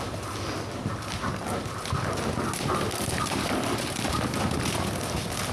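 Hoofbeats of a ridden Paint gelding on the sand footing of an indoor arena: an irregular run of soft thuds and clicks as the horse moves around the ring.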